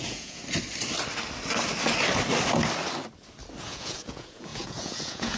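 Footsteps crunching through snow, an irregular run of crunches that is loudest in the first three seconds and quieter after that.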